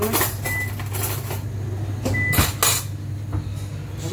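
Kitchen clatter of dishes and utensils being handled: several sharp clinks and knocks, two of them leaving a brief ringing tone like a spoon against a bowl, over a steady low hum.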